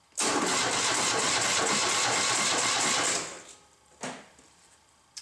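Electric starter cranking a 2008 Ural Tourist's 750 cc air-cooled flat-twin engine for about three seconds without it firing: a compression test, with the spark plug out and a compression gauge held in the left cylinder's plug hole. The cranking then stops, and two short clicks follow.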